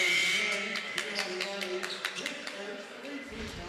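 Basketball court sound in an almost empty gym: players' voices and scattered sharp clicks, with a steady high tone over the first second. Near the end comes a low whoosh from the broadcast's replay transition effect.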